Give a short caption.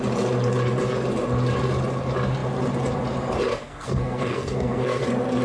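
Stainless-steel immersion (stick) blender running in a pot of cooked butternut squash soup, a steady motor hum over the churning of the soup as the chunks are pureed.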